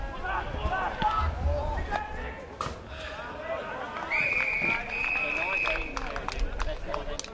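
Players and spectators shouting across an open ground, with wind rumbling on the microphone. About halfway through, an umpire's whistle blows one long blast of nearly two seconds, stepping slightly up in pitch partway.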